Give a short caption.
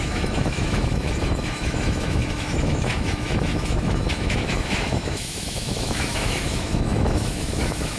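Automatic sheet-metal feeding, straightening, shearing and stacking line running: steady rumble of rollers and chain conveyors, broken by several short bursts of compressed-air hiss from the pneumatic stacker.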